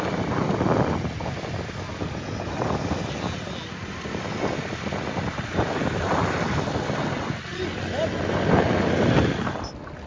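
Wind buffeting the microphone in uneven gusts, over the steady rush of river rapids.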